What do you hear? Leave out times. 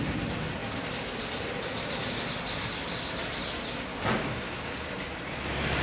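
A steady mixed background noise.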